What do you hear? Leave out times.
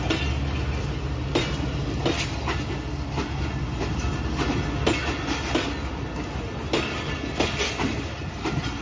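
Pakistan Railways passenger coaches rolling past, their wheels clacking and knocking over the rail joints.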